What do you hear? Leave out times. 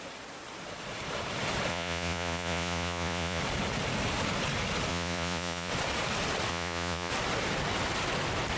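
A rock wall collapsing onto a highway in a rockslide.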